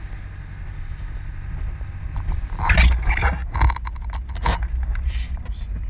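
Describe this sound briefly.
Dive boat under way, its motor and rushing water and wind making a steady rumbling noise.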